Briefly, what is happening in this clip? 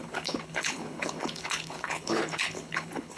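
Close-miked chewing of creamy fettuccine pasta.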